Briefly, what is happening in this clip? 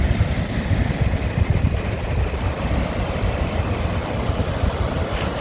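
River rapids rushing over rocks, a steady full hiss of water.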